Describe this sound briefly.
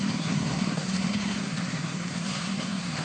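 Riding lawn mower's small engine running steadily as the mower drives across the field, growing slightly quieter as it moves away.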